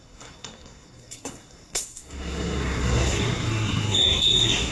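A few sharp clicks and knocks in a quiet room. About two seconds in, the street traffic of motorbikes and auto-rickshaws takes over with a steady rumble, and a short high-pitched beep sounds about two seconds later.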